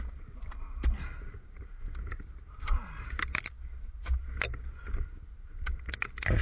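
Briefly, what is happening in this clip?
Ice axes and crampons striking soft wet ice during a climb.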